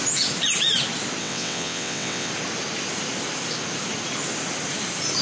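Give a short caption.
Rainforest ambience.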